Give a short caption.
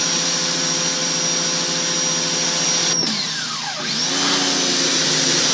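Greenworks 1600 PSI electric pressure washer running, its motor and pump whining steadily under the hiss of the water spray from the wand.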